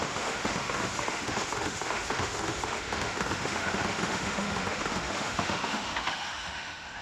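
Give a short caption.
A ZCU-20 diesel-electric locomotive hauling the Tezgam Express passenger train runs through a station at speed without stopping.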